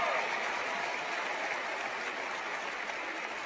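Audience applauding, the clapping slowly dying away.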